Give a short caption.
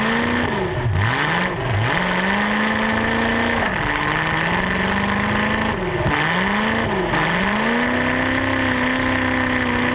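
Demolition derby car's engine running loud through open upright headers. It is held at steady high revs.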